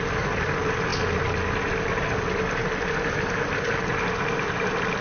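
Electric multicooker humming steadily as it heats the rice and liquid in its pot, the hum cutting off shortly before the end, with a couple of faint light clicks.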